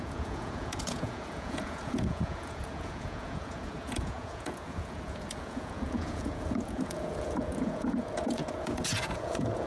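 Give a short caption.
Pliers clicking and scraping against the plastic low point drain caps on an RV's water lines as the caps are worked loose, a string of small knocks and clinks.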